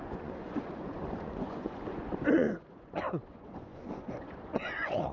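River water rushing and splashing around inflatable kayaks on a rough stretch of the Mersey, with two short, loud vocal outbursts about two and four and a half seconds in.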